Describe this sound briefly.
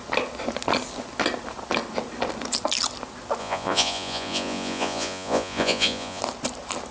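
Close-miked eating of soft packaged snack cakes: bites and chewing, with many irregular sharp clicks and mouth sounds.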